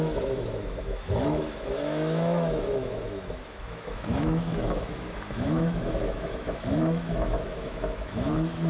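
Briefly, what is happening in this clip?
Mercedes-AMG E53's 3.0-litre inline-six with EQ Boost, standing still and revved in about eight short blips through its quad-tailpipe exhaust. Each blip rises and falls back to idle, with crackles on the overrun.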